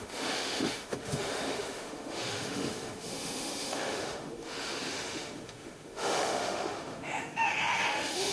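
Young goats moving about in loose hay bedding, with a string of rustling, shuffling noises. Near the end comes a brief animal call about a second long.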